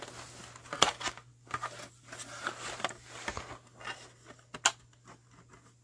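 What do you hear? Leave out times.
Scattered small clicks, taps and rustles of hands handling small plastic and metal parts close to the microphone, with a few sharper clicks, over a faint steady hum.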